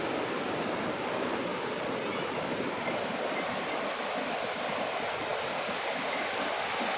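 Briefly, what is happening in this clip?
Whitewater of LeHardy Rapids on the Yellowstone River rushing steadily.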